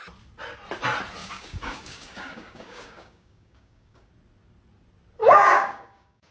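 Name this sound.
dog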